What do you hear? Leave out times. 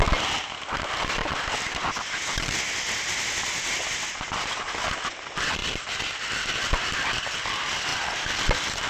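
Loud, irregular crackling and rustling right at the microphone, with scattered sharp clicks: the shiny strands of a pom-pom rubbing against the camera as it is handled.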